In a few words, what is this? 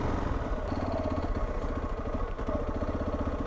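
motorcycle engine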